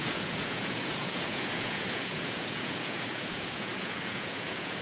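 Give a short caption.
Waterfall water rushing steadily into a pool with a cloud of spray, slowly fading away.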